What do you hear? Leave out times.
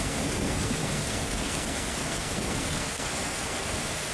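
Steady rainfall with rumbling thunder.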